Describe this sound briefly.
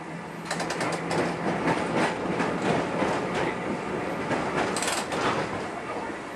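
Preserved Rotterdam museum tram running, heard from inside the car: a steady running noise with a low motor hum and the wheels clattering over rail joints.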